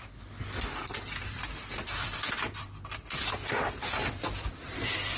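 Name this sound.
magazine pages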